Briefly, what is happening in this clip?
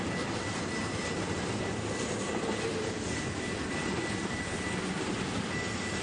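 Intermodal freight train of flatcars loaded with highway trailers rolling steadily past close by, its wheels running on the rails.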